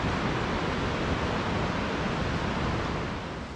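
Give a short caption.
Whitewater of the Wenatchee River rushing, swollen with spring run-off.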